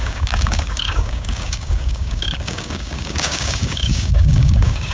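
Several dogs digging and sniffing in dry dirt clods, with scratching and small scraping clicks, a few short high squeaks, and a brief low rumble about four seconds in.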